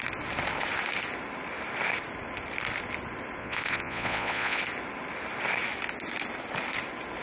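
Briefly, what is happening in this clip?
Footsteps wading through tall dry grass and weeds.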